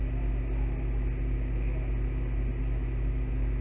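Steady low electrical mains hum under a soft even hiss.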